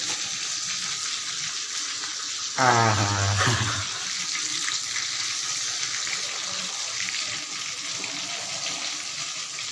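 Fish pieces deep-frying in hot ghee, sizzling steadily. About two and a half seconds in, a short low hum lasts about a second.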